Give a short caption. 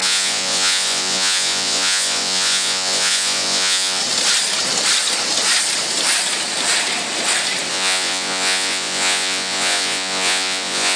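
Brauss automatic flatbed die-cutting machine running in production.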